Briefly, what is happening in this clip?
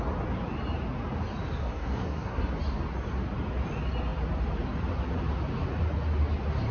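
Outdoor ambience.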